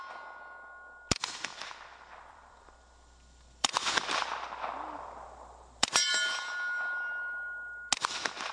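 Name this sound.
gunshot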